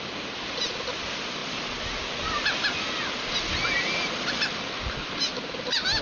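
Steady wash of surf and wind, with short, high calls of birds breaking in several times, in clusters from about half a second in to near the end.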